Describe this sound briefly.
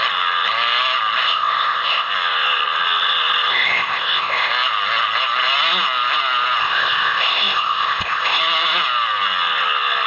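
Dirt bike engines revving up and down, with several overlapping engine notes rising and falling.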